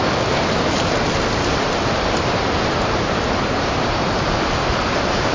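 Steady wash of sea surf and wind, with a few faint small ticks in the first half.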